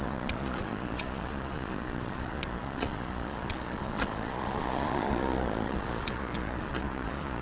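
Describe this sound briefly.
Road traffic noise: cars passing on a busy road in a steady roar.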